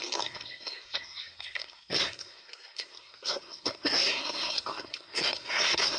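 Wet slurping and sucking as the soft jelly and sweet water are sucked out of tender palmyra fruit kernels (ice apple, nungu), in irregular bursts with a few sharp smacks and some chewing.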